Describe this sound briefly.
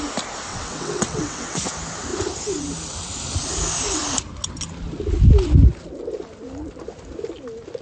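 Domestic pigeons cooing over and over in their loft.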